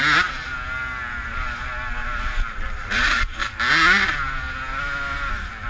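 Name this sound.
dirt bike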